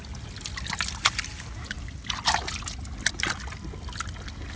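Shallow water sloshing and trickling, with a string of short, irregular splashes.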